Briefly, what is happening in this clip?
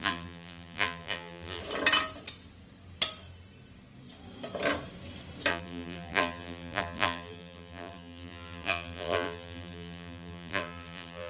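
A spoon stirring sliced onions and green chillies frying in ghee and oil in an aluminium pressure cooker, knocking and scraping against the pot's sides at irregular intervals over a faint sizzle.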